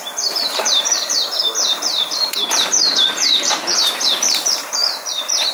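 A small bird calling a long, rapid run of high, falling notes, about five a second, with a single sharp click about halfway through.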